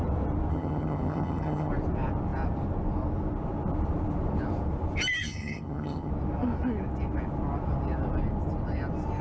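Steady low road and engine rumble heard inside the cabin of a moving car. About five seconds in, a brief high-pitched squeal rises above it.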